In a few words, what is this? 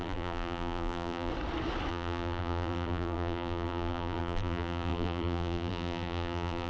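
wind noise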